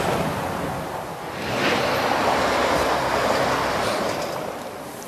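Outdoor background noise: a steady rush that swells about one and a half seconds in, then fades out toward the end.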